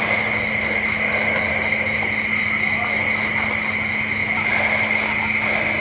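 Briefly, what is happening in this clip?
Crickets chirping at night: a steady high trill with a faster pulsing chirp above it, over a steady low hum.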